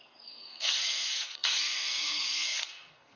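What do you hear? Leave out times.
Cordless DeWalt drill boring into a wooden block in three runs, each starting with a rising whine.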